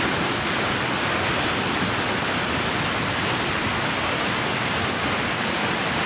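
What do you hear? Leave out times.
Water pouring over a brick weir and churning into the pool below: a steady, even rush.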